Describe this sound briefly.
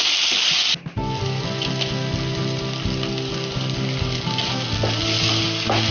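Chopped onions and tomatoes sizzling in oil in a non-stick frying pan, with a wooden spatula scraping and stirring them.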